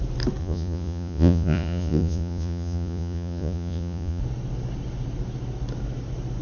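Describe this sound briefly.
A steady low hum, with a few small clicks and rustles of wire connectors and wiring being handled close by.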